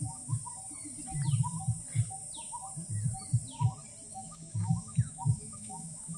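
Birds chirping in short, falling calls every second or so over a steady high hiss, with intermittent low muffled bumps.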